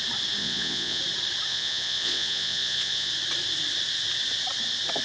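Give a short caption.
A steady, high-pitched insect chorus that carries on unbroken.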